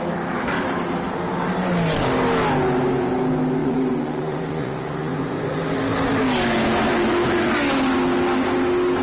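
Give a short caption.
A stream of GT race cars speeding past one after another, engines at full throttle. Each engine rises in pitch and drops back at every upshift as it pulls through the gears, swelling loud as it passes close and fading as the next one arrives.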